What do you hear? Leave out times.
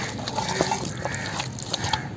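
Soft wet squelching of raw chicken pieces being mixed by hand in a marinade of spices, ginger-garlic paste, lemon juice and butter in a steel bowl, with scattered small clicks as pieces knock against the bowl.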